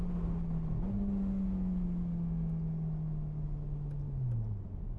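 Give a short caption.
Ferrari Roma Spider's 3.9-litre twin-turbo V8 heard from the open cockpit while driving. The engine note sinks as the revs drop.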